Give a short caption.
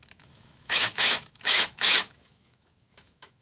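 Cordless drill driving screws into wood in short trigger bursts.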